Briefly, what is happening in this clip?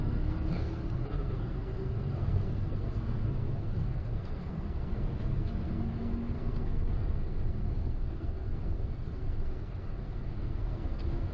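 Inside a moving bus: steady engine and road noise, a loud low rumble without breaks.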